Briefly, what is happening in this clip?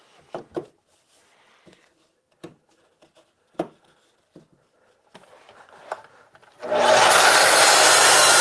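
Sliding miter saw cutting a stack of wooden cross-member boards to length.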